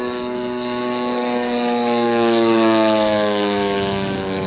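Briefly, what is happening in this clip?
Radio-control Cessna 182 model making a low pass overhead.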